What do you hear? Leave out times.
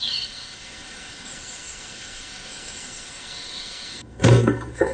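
Birds chirping over a faint outdoor hiss.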